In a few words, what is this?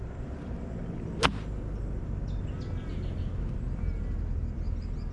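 golf club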